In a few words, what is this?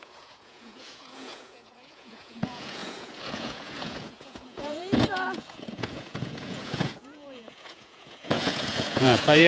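sled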